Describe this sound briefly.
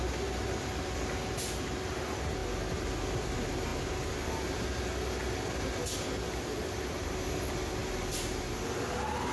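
Biesse Rover CNC machining centre running, with a steady mechanical hum and a faint steady tone.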